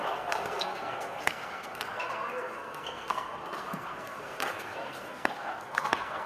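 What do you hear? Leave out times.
Pickleball paddles hitting plastic balls, sharp pops at irregular intervals from several courts, over a steady background babble of many players' voices.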